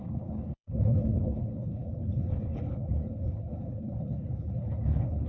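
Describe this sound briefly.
Steady low rumble of a coach bus travelling at speed, heard from inside the cabin: engine and road noise.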